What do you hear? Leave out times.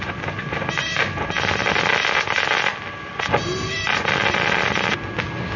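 TIG welding arc from a Multipro TIG 200A SA DC inverter welder at about 55 amps on a steel plate, struck in several separate bursts of hissing crackle. A faint steady whine runs underneath.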